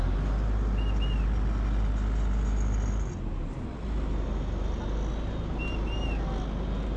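A Chao Phraya express river boat's engine running steadily under way, a loud low rumble mixed with the rush of water along the hull. Faint, short, high two-note chirps come twice.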